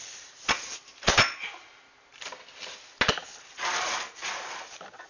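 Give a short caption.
Chimney inspection camera and its cable rubbing and scraping against the inside of a heavily sooted wood-stove flue pipe as it is fed down, in irregular rasping bursts with occasional sharp clicks.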